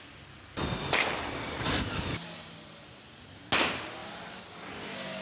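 Motorcycle engine noise swelling about half a second in, then a single sharp, loud exhaust bang about three and a half seconds in: a backfire set off by cutting the kill switch.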